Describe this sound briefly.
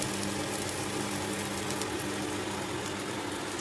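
Chicken kebab sizzling in shallow hot oil in a non-stick frying pan.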